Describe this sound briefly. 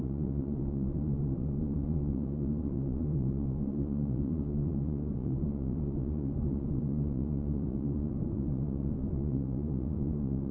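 Steady cabin noise of a jet airliner in flight: an even, low rush of engine and airflow, with a faint steady hum riding on it.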